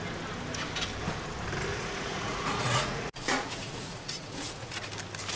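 Metal clatter at a clay pepper-bun oven: the iron lid is lifted off and a tool knocks and scrapes inside the oven, with scattered clicks over a steady low hum.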